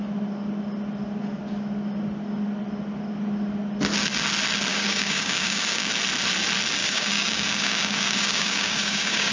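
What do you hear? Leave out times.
Electric arc welding on the steel trailer's bumper mounts.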